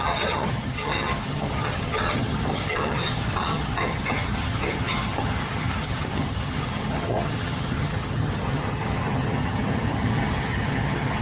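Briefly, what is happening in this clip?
Chopped spring onions, red chillies and garlic frying in oil in a steel pan.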